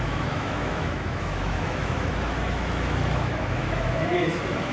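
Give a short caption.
Steady road-traffic noise from the street, a continuous low rumble of passing vehicles, with faint voices in the background.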